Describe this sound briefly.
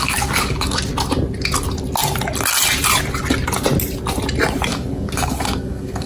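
A pit bull chewing raw beef tongue: irregular wet chomps and crunches.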